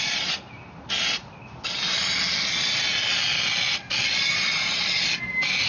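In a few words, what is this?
spray can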